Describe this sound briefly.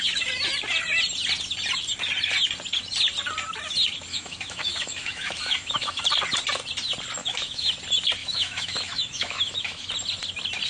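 A flock of chickens feeding on scattered grain: many short pecking ticks and soft clucks.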